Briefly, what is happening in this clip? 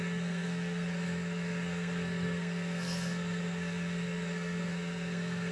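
Steady low hum of a parked car running, heard from inside its cabin, with fainter steady tones above it and an unchanging level.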